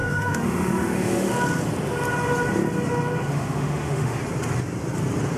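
Busy city street traffic: a steady rumble of motorbike and car engines, with a horn sounding on and off in the first half.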